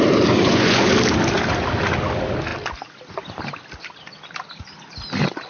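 An African elephant making a loud, rough low sound that fades away over about three seconds, followed by faint scattered clicks.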